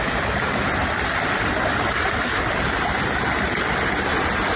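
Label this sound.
running water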